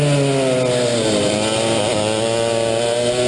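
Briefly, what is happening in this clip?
Racing kart engine at full race pace, heard from on board. It revs up through the straights and drops in pitch when lifting for corners.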